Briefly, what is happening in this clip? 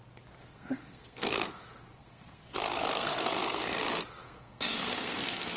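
Electric motor and gears of a LEGO Technic model train running in two short bursts.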